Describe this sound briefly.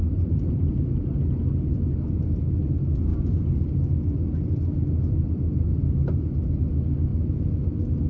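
Airbus A350-900 taxiing, heard from inside the passenger cabin: a steady low rumble of its Rolls-Royce Trent XWB engines at taxi power and the airliner rolling along the taxiway.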